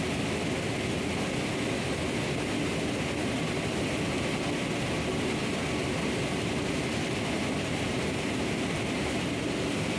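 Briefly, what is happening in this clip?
Corn harvester running steadily as its header cuts and feeds in rows of dry corn stalks: a constant, loud machine drone that does not change.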